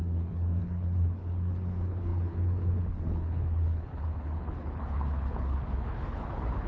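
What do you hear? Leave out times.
City street traffic.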